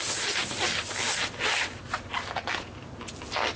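Air hissing out of the nozzle of an inflated 260 latex twisting balloon as most of its air is let out, the hiss fading away about halfway through. After it come scattered short squeaks and crackles of the latex being squeezed and handled.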